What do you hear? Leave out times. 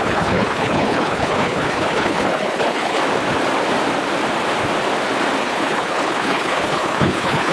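Whitewater rapids on a shallow, rocky river, the water rushing steadily over and between boulders.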